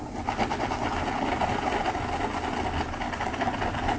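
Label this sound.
hair scratching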